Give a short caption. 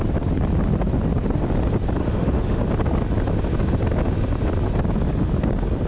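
Steady wind rushing over the microphone of a motorcycle riding at speed, without a break.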